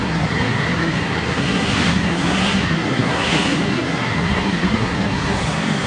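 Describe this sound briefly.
Steady mechanical drone of running machinery with a constant low hum.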